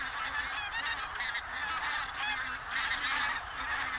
Gülper See, Germany - Abertausende Zugvögel
1000 zugvögel, gänse und kraniche, sammeln sich am gülper um anfang november nach süden/westen zu ziehen / thousands of cranes and geese (goose) meeting at a lake in late autumn / migliaia di gru e oche si raggruppano a un lago in autunno